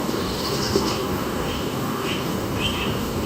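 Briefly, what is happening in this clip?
Small songbirds calling.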